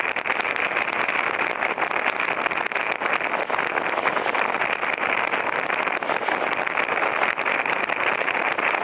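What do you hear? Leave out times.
Steady, loud noise of a vehicle travelling on a dirt track: tyres on dirt with wind. It stays even, with no distinct hoofbeats or pitched engine note standing out.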